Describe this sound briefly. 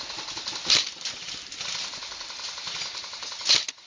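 Airsoft guns firing on full auto.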